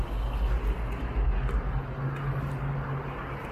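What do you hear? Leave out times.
City road traffic heard from a bicycle, with a steady noise of passing vehicles and a strong, unsteady low rumble.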